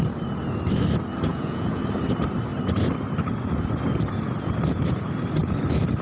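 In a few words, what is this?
motorcycle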